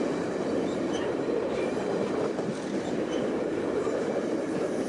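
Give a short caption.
Stainless-steel passenger cars of VIA Rail's The Canadian rolling past at speed: a loud, steady rumble of steel wheels on the rails.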